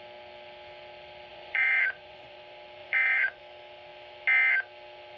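Midland NOAA weather radio's speaker sending three short, identical data-tone bursts about a second and a half apart: the SAME end-of-message code that closes an Emergency Alert System / NOAA Weather Radio warning. A steady low carrier hum lies between the bursts.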